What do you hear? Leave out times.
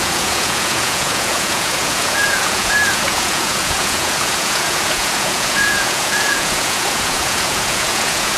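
Small seasonal waterfall running down a granite rock face into a shallow pool: a steady rushing hiss of falling water.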